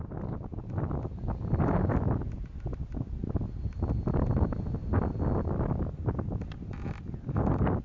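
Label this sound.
wind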